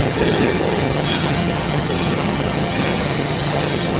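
Steady low rumble with a faint hum: gym room noise, with soft hiss-like pulses about once a second.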